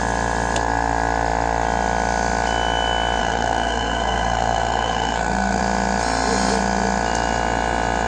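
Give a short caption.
Homemade gantry pick-and-place machine running.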